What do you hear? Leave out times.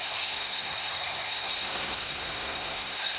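2x72 belt grinder grinding an AEBL steel knife blank held flat against the belt on the flat platen, taking off the burr left from profiling.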